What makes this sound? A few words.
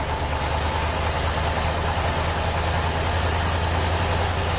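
truck engine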